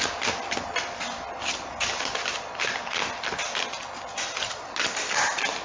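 A deck of oracle cards being shuffled by hand, overhand: a quick irregular run of soft card slaps and flicks, several a second.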